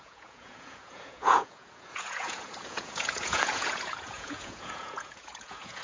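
Water splashing and sloshing as a large chinook salmon is dipped into shallow river current and lifted out again, with one brief sharp sound about a second in.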